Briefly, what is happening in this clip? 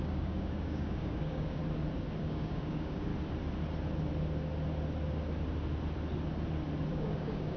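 Steady low machinery hum at an aerial tramway boarding station, a constant deep drone that neither rises nor falls.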